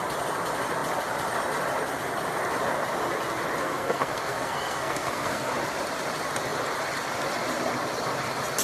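Ride-on 1-inch-scale miniature railway train rolling along its track: a steady rumble of small wheels on rail, with one sharp click near the end.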